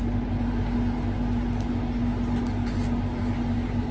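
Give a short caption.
Steady mechanical hum with one constant low tone.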